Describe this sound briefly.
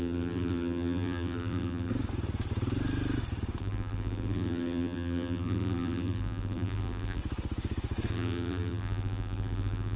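KTM EXC-F 500 enduro motorcycle's single-cylinder four-stroke engine running under way.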